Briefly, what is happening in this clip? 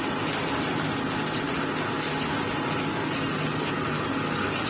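New Holland TL95 tractor's diesel engine running steadily while pulling a seeder.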